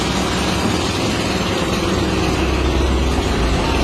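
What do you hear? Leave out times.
Steady mechanical running noise of a motor or machine.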